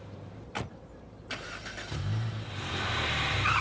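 A car door shuts with a single knock about a second in; moments later the small hatchback's engine starts and the car pulls away, the engine getting louder. A higher-pitched sound joins near the end.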